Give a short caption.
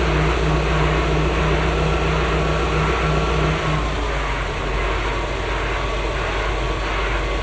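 Heavy mining haul-truck tractor's diesel engine running under load as it moves a low loader carrying a drill rig.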